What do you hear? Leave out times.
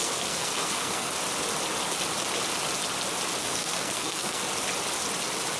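Steady rain falling and pattering on a surface, an even hiss with fine scattered drop impacts, no thunder.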